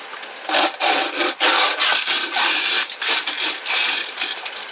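A floor jack being rolled across a concrete garage floor: rough scraping and rasping in uneven strokes, roughly two a second, starting about a second in.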